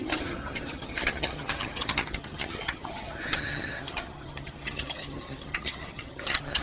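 Gift wrapping paper crinkling and rustling in irregular small crackles as it is picked at and torn open by hand, with a brief low tone right at the start.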